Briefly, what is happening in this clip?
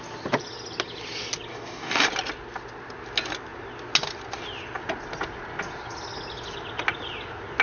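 Hand tools clinking and knocking against the steel front suspension parts.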